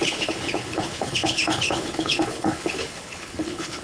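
Oil pastel scribbling on paper in quick short strokes, about three or four a second, with a squeaky scratch to them. The strokes thin out and stop about three seconds in.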